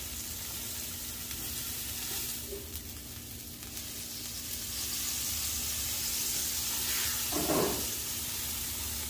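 Smash burger patties sizzling on a Blackstone flat-top griddle, the sizzle growing louder about halfway through as the melting dome is lifted off them.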